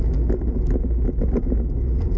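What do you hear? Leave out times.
Steady, loud low rumble of wind buffeting a bike-mounted camera's microphone, mixed with tyre and road noise from a road bike rolling at speed.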